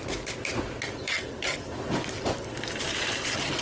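Small square resin diamond-painting drills rattling and clicking against a plastic tray as they are tipped and shaken: a run of quick clicks in the first second and a half, then a fainter sliding hiss.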